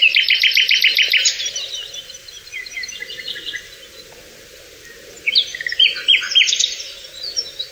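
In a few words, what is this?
songbird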